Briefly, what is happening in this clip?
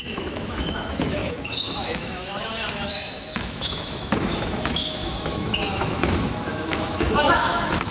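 Basketball game on a hardwood gym floor: the ball bouncing and thudding repeatedly, sneakers squeaking in short high bursts, and players calling out to each other.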